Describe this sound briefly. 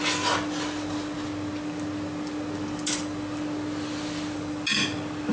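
Metal serving spatula and spoon clinking and scraping against a metal baking tray and a ceramic plate as a portion of food is lifted and served.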